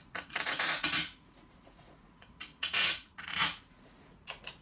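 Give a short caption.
Ratchet wrench clicking as the crankcase cover bolts of a Briggs & Stratton horizontal-shaft engine are run in and torqued to 10 Nm, with small clinks of metal tools.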